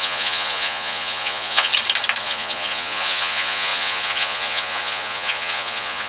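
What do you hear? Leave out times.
Masala-coated mutton chops frying in hot mustard oil in a kadhai: a steady sizzle with scattered crackles and pops.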